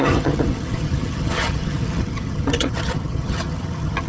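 A few light clicks and clacks of plastic spring clamps being set around the rim of a subwoofer basket, including a quick double click near the middle, over a steady low background rumble.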